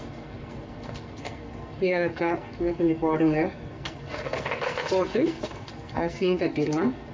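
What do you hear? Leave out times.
A person speaking in short phrases, with a few light clicks between them.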